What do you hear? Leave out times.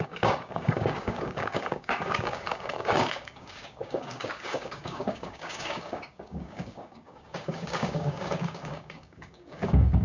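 Kitchen handling noises: a cardboard snack box and its wrappers rustled and clicked open, with sharp clicks and knocks of things on the counter.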